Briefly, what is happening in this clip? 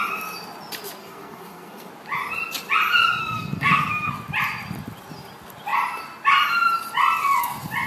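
Dog barking.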